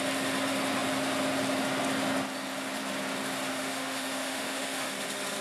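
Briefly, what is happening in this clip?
John Deere 7780 self-propelled forage harvester running under load while chopping corn for silage, its engine and cutterhead making a loud, steady drone, together with a John Deere 8245R tractor pulling the silage wagon alongside. The level steps up and down slightly a few times.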